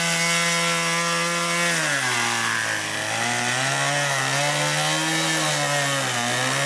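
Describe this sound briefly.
Engine of a radio-controlled model Cub aeroplane, idling steadily.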